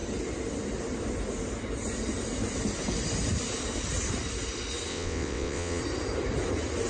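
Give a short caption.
Freight train wagons rolling past close by: a steady rumble of wheels on the rails with a run of rapid clatter over the joints and thin high wheel squeals now and then.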